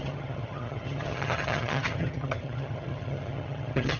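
Plastic bag of fries rustling as it is handled, with a few sharp crackles around the middle, over a steady low hum.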